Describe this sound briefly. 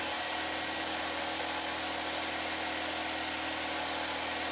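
Portable generator's engine running at a steady speed, an even drone that holds unchanged throughout.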